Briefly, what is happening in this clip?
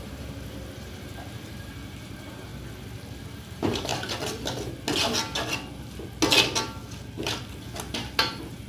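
Metal spatula and spoon scraping and clinking against a metal wok while stirring chilies, garlic and shallots frying in oil, with a short metallic ring after some strikes.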